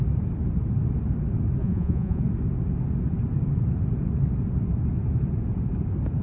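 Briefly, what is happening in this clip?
Steady low rumble of an Airbus A330-300's engines and airflow, heard inside the passenger cabin during the descent to land.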